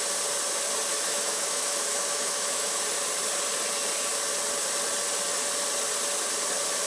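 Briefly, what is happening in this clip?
Bench polishing machine running.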